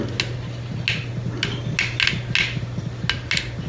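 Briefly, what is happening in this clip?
Plastic Lego pieces clicking and rattling as a built Lego model is handled and its parts moved, in a run of about twenty sharp, irregular clicks over a faint steady hum.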